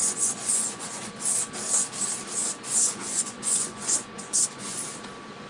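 Soft pastel stick scratching across sanded pastel paper in quick back-and-forth strokes, about three a second, laying in colour; the strokes stop about four and a half seconds in.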